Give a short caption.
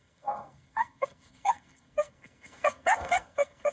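Miniature Schnauzer puppy whimpering: a soft huff.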